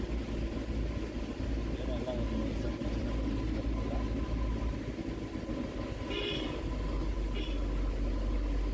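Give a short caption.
Minibus engine and road noise heard from inside the passenger cabin: a steady, deep rumble while driving.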